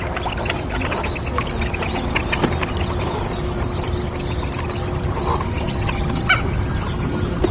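A flock of mandarin ducks giving scattered short calls over steady outdoor background noise, with two sharp clicks in the second half.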